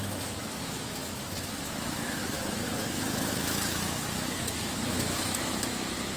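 Steady din of a busy open-air market with a low rumble, and a few faint sharp clicks as a fish is cut against a boti, a fixed curved blade.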